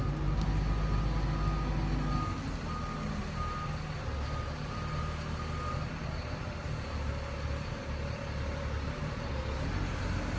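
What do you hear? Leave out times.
Large forklift's engine running as it carries a boat on its forks.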